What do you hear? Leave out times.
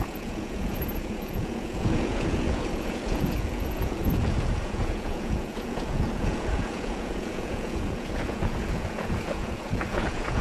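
Mountain bike riding down a rough dirt trail: a steady rumble of wind on the microphone with dense, irregular knocks and rattles from the tyres and frame over the ground.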